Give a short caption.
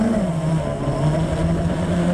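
Blade 350 QX quadcopter's four brushless motors and propellers humming steadily in flight, heard close from on board.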